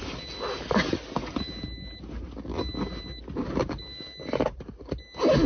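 Faux leather car seat cover rustling and rubbing as it is pulled and tugged down over the seat back, with scattered clicks and knocks from its straps and buckles against the seat. A faint high beep repeats on and off throughout.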